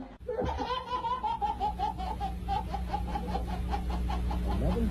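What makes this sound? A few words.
laughter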